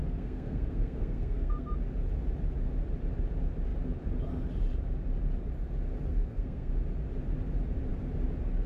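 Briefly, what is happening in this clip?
Steady in-cab drone of a 1-ton truck cruising at highway speed: engine and drivetrain hum with one constant low tone, under tyre and wind noise from the road.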